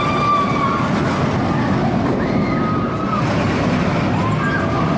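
Suspended looping roller coaster train running along its steel track, a steady loud rumble, with riders screaming in long held cries three times: at the start, midway and near the end.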